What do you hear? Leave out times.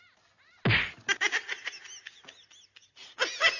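Young kittens mewing in a box: a few faint, thin mews.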